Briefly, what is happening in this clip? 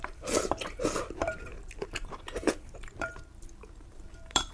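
Wooden spoon scraping and knocking against a large glass bowl, gathering up the last of the curry and rice. Many sharp clinks, some leaving a brief ring from the glass, with softer chewing between them.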